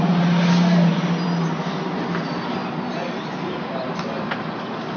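2008 Spartan Gladiator fire engine's diesel engine running as the truck moves slowly past. A steady low drone stands out for the first second and a half, then fades into the engine and road noise.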